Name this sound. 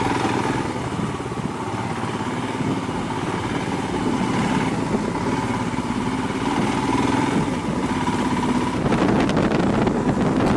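motorcycle engine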